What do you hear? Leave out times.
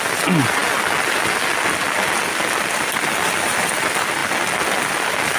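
Steady rain falling on tea bushes, an even hiss.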